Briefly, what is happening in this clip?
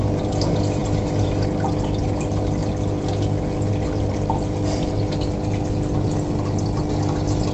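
Aquarium filter pump running with a steady hum, water trickling and splashing into the tank.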